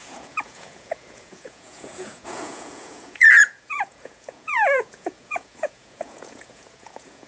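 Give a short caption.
Young puppies whimpering and squeaking.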